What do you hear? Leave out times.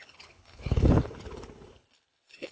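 Budgerigars chirping.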